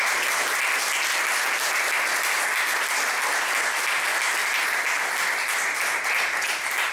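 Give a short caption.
Audience applauding.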